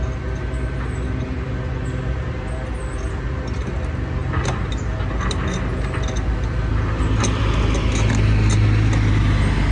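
A vehicle's low rumble, swelling to its loudest about seven and a half to nine and a half seconds in, with light clicks and clinks from about four and a half seconds in as a flood light fixture is handled.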